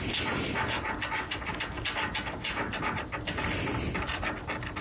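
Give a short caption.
A coin scraping the silver coating off a scratch-off lottery ticket: faint, quick scratching in many short strokes.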